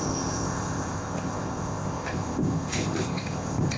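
A duster rubbing across a whiteboard as it is wiped, with a few light knocks over a steady low hum.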